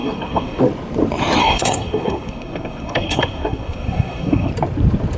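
Handling noise on a boat deck: scattered clicks, knocks and rustles as a sheepshead and fishing tackle are handled, with one sharper clatter about one and a half seconds in.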